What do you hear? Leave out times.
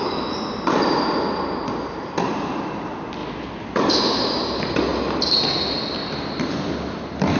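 Tennis rally in a large echoing sports hall.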